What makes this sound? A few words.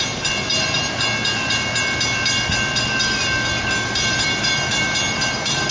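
train horn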